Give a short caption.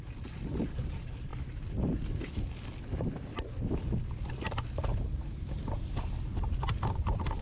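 Wind buffeting the microphone of a camera carried on a moving bicycle, a steady low rumble.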